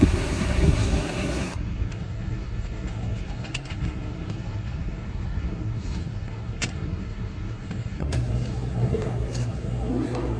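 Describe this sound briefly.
Steady low rumble of a car heard from inside the cabin.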